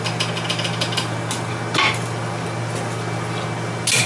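A few sharp clacks as one-handed bar clamps are released and taken off the wooden jig. The loudest comes about two seconds in and a double one near the end, over a steady low hum.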